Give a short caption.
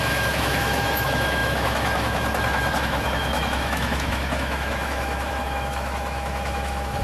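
Tractor diesel engine running steadily while pulling a potato digger through the soil, with a light clatter from the digger's working parts.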